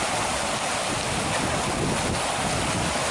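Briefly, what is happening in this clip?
Fast-flowing creek water rushing over rapids, a steady dense hiss.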